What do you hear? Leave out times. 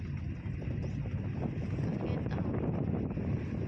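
Steady low rumble of a car driving along a road, heard from inside the cabin, with wind noise.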